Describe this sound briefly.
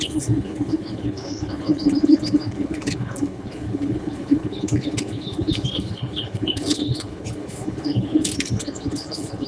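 Birds chirping, with short high calls and quick runs of repeated notes, over a steady low hum.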